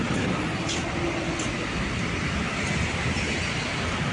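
Steady road traffic noise from vehicles on nearby streets.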